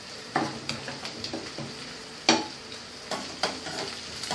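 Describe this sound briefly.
Onions and cumin seeds frying in hot oil, sizzling steadily, while a spoon scrapes and knocks against the pan several times.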